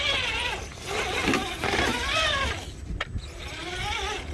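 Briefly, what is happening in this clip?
A voice talking over a steady low rumble.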